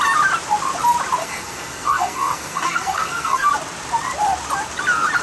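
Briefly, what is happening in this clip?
Australian magpies singing: a continuous run of quick, varied warbled notes.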